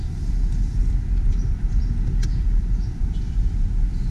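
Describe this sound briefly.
Low, steady rumble of a Nissan car's engine and tyres heard from inside the cabin as it rolls forward slowly, with a few light knocks along the way.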